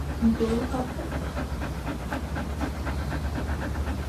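A golden retriever panting softly in a quick, even rhythm.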